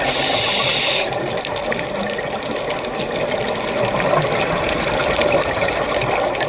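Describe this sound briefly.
Underwater scuba-dive ambience.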